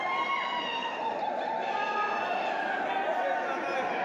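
A loud crowd of many voices talking and shouting over one another, steady throughout.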